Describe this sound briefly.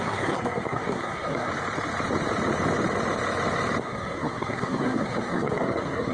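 A 2003 Dodge Ram 3500's 5.9 L Cummins turbo-diesel running through a new BD stainless steel exhaust, heard from under the truck.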